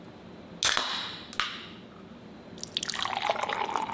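A carbonated drink is opened with a sharp crack and a short fizzing hiss, followed by a second click. About two and a half seconds in, beer is poured into a glass, splashing and foaming steadily.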